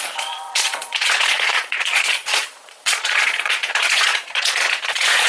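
Plastic packaging wrap crinkling and rustling as it is pulled off and handled, in irregular bursts, with a short lull about three seconds in.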